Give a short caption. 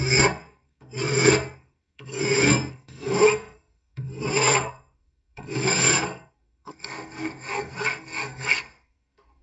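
Hand file rasping across the edge of a metal faucet handle held in a bench vise.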